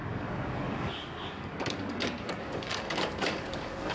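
Photocopier running over a steady hum, with a brief high beep about a second in. From about two seconds in there is a series of sharp mechanical clicks and clacks as pages feed through and drop into the output tray.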